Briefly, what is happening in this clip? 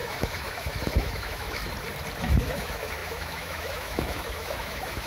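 Shallow woodland stream running over stones, a steady faint rush and trickle of water.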